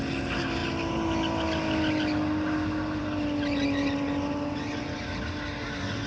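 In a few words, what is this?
drift car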